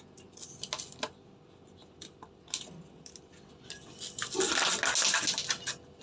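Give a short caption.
Plastic ice cube tray being handled and twisted to free the cubes: a few light clicks and taps.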